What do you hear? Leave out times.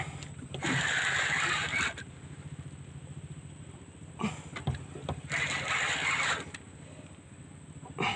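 Spinning reel cranked against a heavy fish, its gears whirring in a fast, even rhythm.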